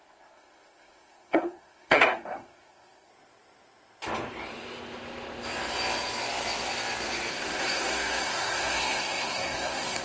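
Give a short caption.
Table saw cutting a 3/8-inch rabbet along the edge of a plywood panel.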